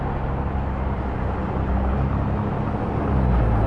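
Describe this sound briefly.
Car engines in slow street traffic: a steady low engine note.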